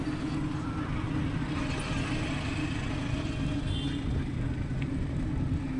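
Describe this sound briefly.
Steady wind rush and rolling noise from riding a bicycle, picked up by a DJI Osmo Action 4 action camera's microphone as a deep, unbroken rumble.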